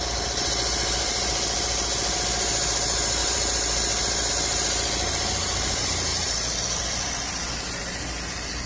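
Maruti Suzuki Swift's 1.3 DDiS four-cylinder turbodiesel idling steadily with a steady hiss over it, during an engine decarbonisation with cleaning gas fed into the air intake.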